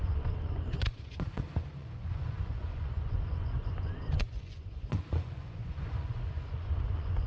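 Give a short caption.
Fireworks display.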